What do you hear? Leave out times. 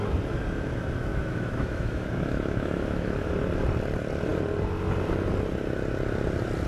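Yamaha scooter's engine running while being ridden at road speed, a steady drone whose pitch drifts up and down a little.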